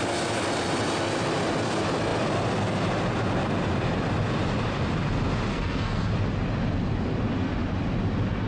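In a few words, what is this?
jet engine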